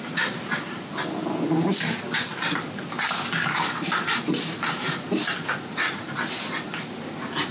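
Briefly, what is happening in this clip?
Two miniature schnauzers scuffling over a dog bed: faint dog vocal noises mixed with many irregular short rustles and scrapes of paws and bodies on the bed and carpet.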